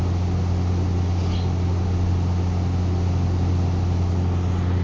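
Steady low hum with a faint even hiss, unchanging throughout: the recording's background noise with no speech.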